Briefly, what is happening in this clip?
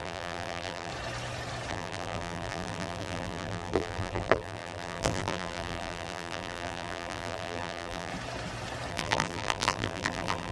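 Tomato sauce simmering in a frying pan over a steady low hum, with a handful of sharp clicks and knocks of a spoon and utensils against the pan.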